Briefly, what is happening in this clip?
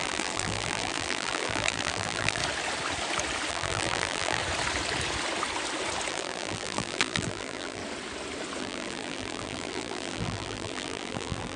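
Small woodland stream running and trickling over rocks and fallen beech leaves in a steady rush.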